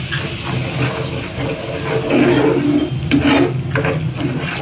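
Sugar and water bubbling as they heat in a frying pan to make sugar syrup. A metal spoon stirs and clicks against the pan a few times around three to four seconds in.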